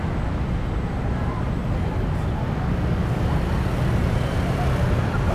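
Steady low rumble of city road traffic, with faint voices of people nearby.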